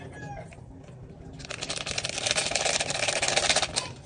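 Ariel detergent poured from a small plastic bag into a tub of powder. A steady, grainy hiss starts about one and a half seconds in.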